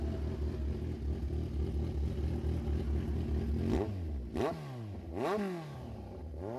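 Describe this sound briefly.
Kawasaki Z1000 inline-four running through a loud Austin Racing replica exhaust.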